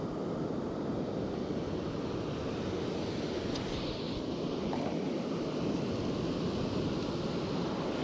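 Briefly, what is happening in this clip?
Ocean surf breaking and washing in close by: a loud, steady rush of churning water.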